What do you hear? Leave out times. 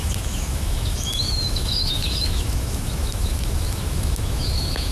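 Small campfire crackling with scattered sharp pops, over songbirds singing short varied phrases throughout and a steady low rumble.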